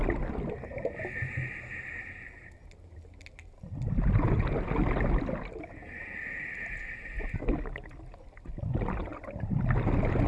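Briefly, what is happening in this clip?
Scuba diver breathing through a regulator underwater.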